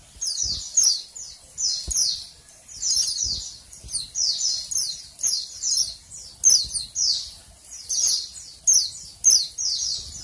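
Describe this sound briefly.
Female white-eye (pleci) calling.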